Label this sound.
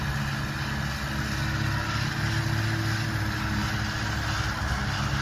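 tractor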